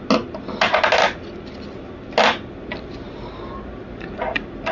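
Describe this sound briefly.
Small scope adapter rings being handled and set down on a wooden table: a scattered series of sharp clicks and short clattering rattles, some in quick bunches.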